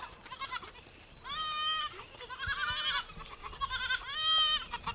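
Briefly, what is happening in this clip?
A herd of goats bleating.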